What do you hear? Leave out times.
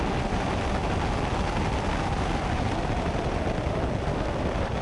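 Shifter kart's two-stroke Honda 125 motocross engine at full race pace, its pitch climbing again and again as it pulls up through the gears.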